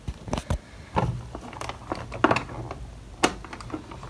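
Black Winsor & Newton metal watercolour tin being worked open by hand: a series of about seven sharp clicks and taps of fingers and lid on the metal, spread over a few seconds.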